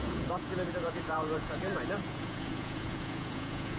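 Motorcycle engine running steadily under way, with road noise, heard from the rider's seat.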